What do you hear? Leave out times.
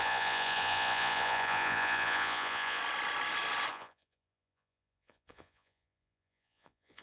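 A small electric kitchen-appliance motor runs steadily at speed with a whine.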